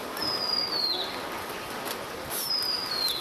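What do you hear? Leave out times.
Crinkly rustling of a large bundle of folded silver foil being handled, with many small crackles.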